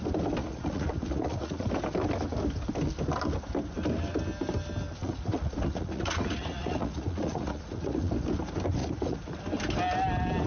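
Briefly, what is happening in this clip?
Lambs bleating several times.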